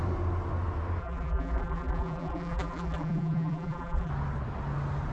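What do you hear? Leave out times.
Metal tow chains clinking and rattling as they are hooked to a wrecker's underlift at a truck's front bumper.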